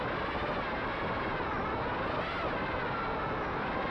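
Racing quadcopter's four EMAX RS2205 brushless motors and propellers whining loudly, the pitch dipping and climbing again twice as the throttle changes, heard from the onboard camera.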